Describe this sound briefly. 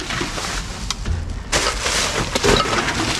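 Household rubbish being rummaged through by hand in a dumpster: plastic garbage bags and packaging rustling and crinkling without a break, with scattered short knocks of items being shifted.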